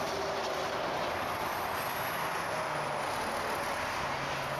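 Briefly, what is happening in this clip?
Steady traffic noise from a nearby highway, with the drone of passing vehicles coming and going.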